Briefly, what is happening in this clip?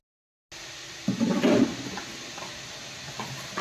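A metal spoon scraping and clinking against a metal bowl while scooping sticky jackfruit and wheat dough. It comes as a series of short knocks.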